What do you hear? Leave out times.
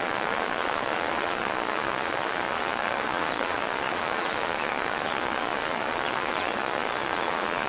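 Mountain creek flowing over rocks: a steady, even rush of running water with faint scattered small splashes.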